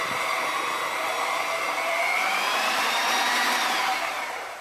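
Electric hand mixer running with its beaters in cake batter, a steady motor whine. The pitch rises a little past two seconds in, then the motor winds down and stops near the end.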